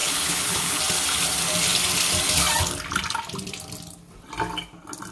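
Kitchen faucet running into a stainless steel sink as a piece of cotton fabric is rinsed under the stream. The water is shut off about two and a half seconds in, followed by a few light knocks and handling sounds.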